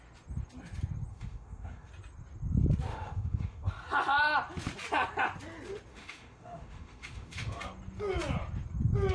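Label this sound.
people shouting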